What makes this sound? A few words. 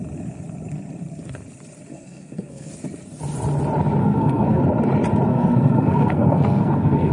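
mountain bike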